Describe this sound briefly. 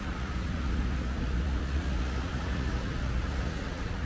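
Street traffic on a rain-soaked road: a steady hiss of tyres on wet asphalt over the low rumble of car and lorry engines.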